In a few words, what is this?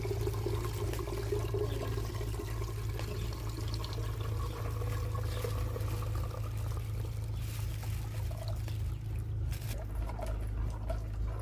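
pouring liquid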